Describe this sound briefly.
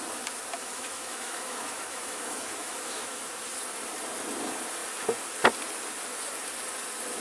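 Honeybees buzzing steadily around an open hive.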